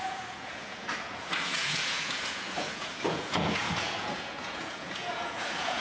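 Ice hockey play: skate blades scraping the ice in a long hiss about one and a half seconds in, followed by a few heavy knocks and thuds near the middle, typical of players and the puck hitting the rink boards.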